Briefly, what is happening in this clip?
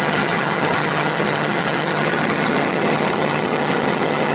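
Compact tractor engine running steadily, its speed stepping up and down a few times.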